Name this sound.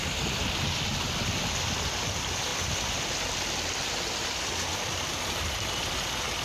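stream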